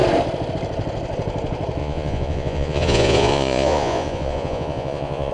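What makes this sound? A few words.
mini bike engine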